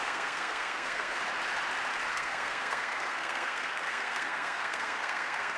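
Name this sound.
audience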